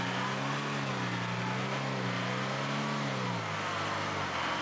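A motor vehicle engine running steadily, its pitch wavering slightly and dipping about three and a half seconds in.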